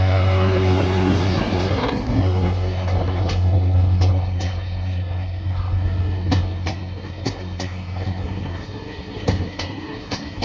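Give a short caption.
High Speed Train passing at low speed: the diesel engine of a Class 43 power car hums loudly. The Mk3 coaches follow with a run of wheel clicks over rail joints and points.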